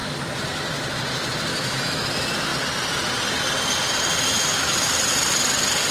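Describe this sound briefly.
ATR 72-600 turboprop engine running on the ground.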